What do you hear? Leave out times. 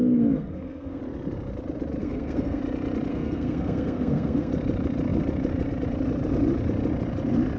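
Enduro motorcycle engine revving up and down under throttle.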